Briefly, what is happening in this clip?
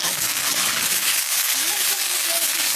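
Sliced onions frying in hot oil in a steel karahi.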